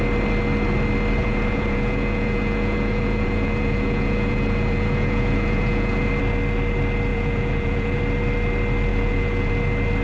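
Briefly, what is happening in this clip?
MD 530F Cayuse Warrior helicopter's Rolls-Royce 250 turboshaft engine and rotor running steadily, heard from inside the cockpit: a dense rush with a steady high whine.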